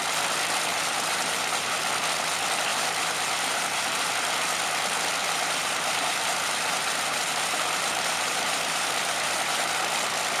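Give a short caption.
Rolls-Royce Merlin V12 aero engine on a static test stand, running steadily and loudly at a constant speed, with its propeller spinning, and no change in pitch.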